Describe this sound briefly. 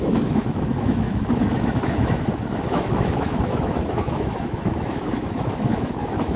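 A moving passenger train heard from an open coach window: a steady rumble and rush of wheels on the rails with occasional clacks, growing gradually quieter over the stretch.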